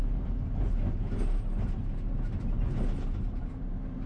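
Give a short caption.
Case 800C motor grader's diesel engine running steadily at working speed.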